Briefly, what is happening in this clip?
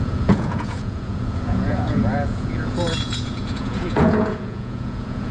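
A few sharp metal clanks as scrap parts are handled.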